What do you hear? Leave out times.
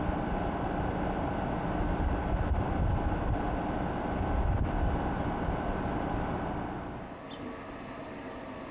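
Rheem 13 SEER three-ton heat pump outdoor unit running steadily in heat mode: fan and compressor noise with a faint steady hum and irregular low rumbles, nice and quiet.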